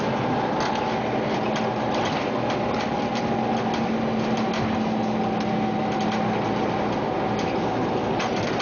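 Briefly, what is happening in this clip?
Inside the cabin of a moving Scania CN94UA OmniCity articulated city bus.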